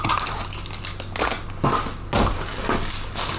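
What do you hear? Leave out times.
Plastic shrink-wrap being torn and crumpled off trading-card hobby boxes: irregular crinkling and tearing with many sharp crackles.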